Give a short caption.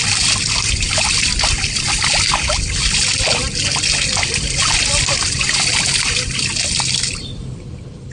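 Shallow water trickling and splashing in many small crackling bursts as a cast net is hauled in by its rope through a weedy pond.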